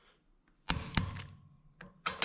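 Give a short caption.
A click-type torque wrench tightening cylinder head bolts to 80 foot-pounds, the final pass of a head gasket job.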